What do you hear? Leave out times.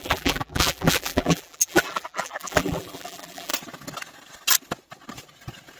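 Sheet-metal case of a TV/FM modulator being handled and taken apart on a workbench: irregular sharp metal clicks and clanks.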